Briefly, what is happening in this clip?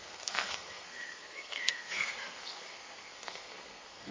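Bare hands rummaging through loose potting mix in a plastic wheelbarrow while searching for potato tubers.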